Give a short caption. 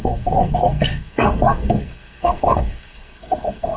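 Felt-tip pen writing on paper: a quick run of short strokes, with a few brief pauses between groups.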